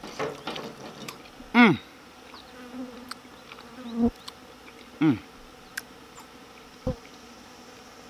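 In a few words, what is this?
human humming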